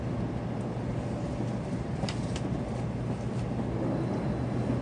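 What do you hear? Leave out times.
Cabin noise inside a 700 series Shinkansen: a steady rumble with a low hum, broken by a few faint clicks.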